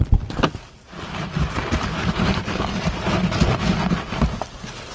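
Hands rustling through shredded paper packing filler in a cardboard box: a couple of knocks in the first second, then continuous crackly rustling from about a second in.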